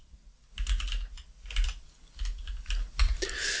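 Computer keyboard being typed on: scattered keystrokes in small clusters, with soft low thuds beneath them, as a short file name is entered.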